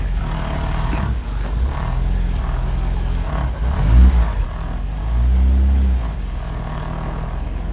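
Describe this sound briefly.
The 1971 MGB Roadster's 1.8-litre four-cylinder engine running at low revs.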